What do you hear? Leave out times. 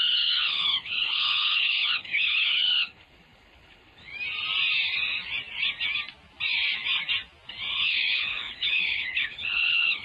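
Peregrine falcon chicks, about five weeks old, food-begging: harsh, wailing calls repeated one after another with short gaps.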